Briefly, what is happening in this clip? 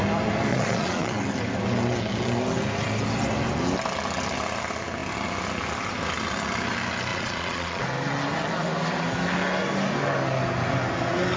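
Vintage racing car engines running hard, rising and falling in pitch as the cars accelerate out of a corner and change gear.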